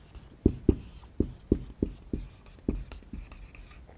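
Marker pen writing on a whiteboard: a quick run of short, faint strokes as a word is written out.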